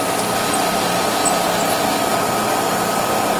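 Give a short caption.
Vertical milling machine running a 3/16-inch end mill through the final pass of the extractor slot in a Sako rifle bolt: a loud, steady machining noise with a high whine. The whine falls in pitch.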